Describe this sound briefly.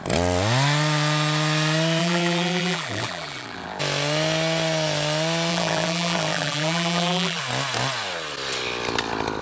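Echo Timberwolf 59cc two-stroke chainsaw bucking a felled pine log. It idles with a ticking.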